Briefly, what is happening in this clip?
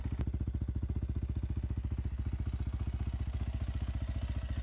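SSR Motorsports SR300 dirt bike's single-cylinder engine, breathing through its stock exhaust, idling steadily just after a cold start.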